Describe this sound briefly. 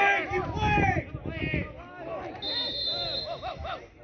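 Voices of football players and coaches calling out across the pitch throughout.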